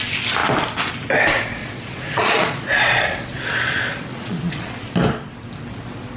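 Sniffing and breathy exhales from runny noses and burning mouths after very spicy chicken wings, in several short bursts, then a single sharp knock about five seconds in.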